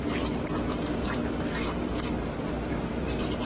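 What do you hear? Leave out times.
Spoon stirring thick chocolate mug-cake batter in a ceramic mug: faint, irregular scrapes and light taps of the spoon against the mug's sides and bottom. A low steady hum runs underneath.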